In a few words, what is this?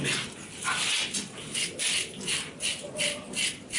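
dog brush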